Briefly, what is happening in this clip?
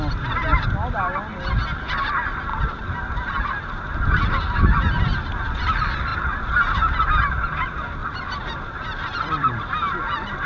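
A dense chorus of snow geese calling, many birds honking and yelping over one another without a break.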